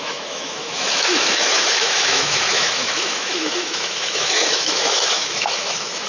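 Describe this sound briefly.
Leaves and branches rustling in several short bursts over a steady outdoor hiss.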